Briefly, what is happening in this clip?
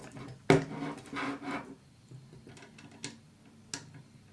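Small hand screwdriver driving tiny screws into a model truck's chassis frame: irregular light clicks and ticks of the tool and parts.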